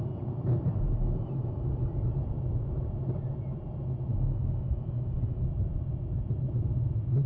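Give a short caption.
Bald eagle calling.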